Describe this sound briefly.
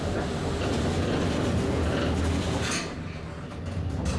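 Lift car's automatic sliding doors closing.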